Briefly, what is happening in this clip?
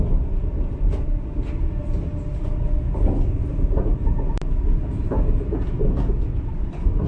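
Chiba Urban Monorail suspended monorail car running along its track: a steady low rumble with scattered short clicks and knocks.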